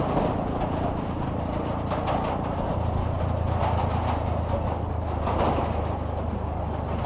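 Motorcycle engine running steadily under road and wind noise; a steady low engine hum settles in about two and a half seconds in.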